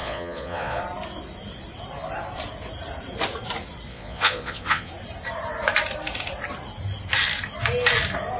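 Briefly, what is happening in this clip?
Crickets chirring steadily in the background, with scattered sharp clicks and knocks as the metal airgun receiver and its fittings are handled and worked with a hand tool.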